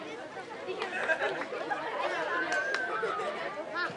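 Crowd chatter: many voices, children's among them, talking and calling over one another.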